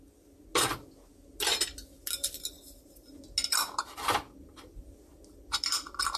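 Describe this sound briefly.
Metal screw-on lids being twisted onto small glass juice jars.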